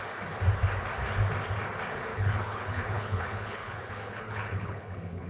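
Audience applauding, swelling in right away and tapering off toward the end.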